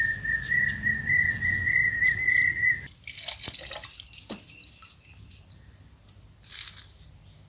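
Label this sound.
grinding stone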